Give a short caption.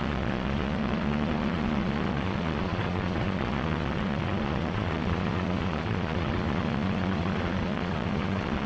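Spitfire's V12 piston engine running steadily in flight, heard from inside the cockpit: a loud, even drone with a strong low hum over a dense rushing noise.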